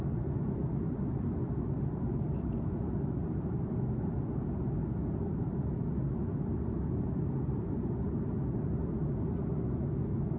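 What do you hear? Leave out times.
Steady cabin noise inside an Airbus A330 climbing after takeoff: the engines and rushing air make an even, low roar, with a few faint ticks over it.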